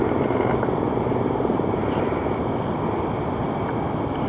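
Steady distant engine drone with a fast, fluttering texture, over a high, pulsing insect chirr.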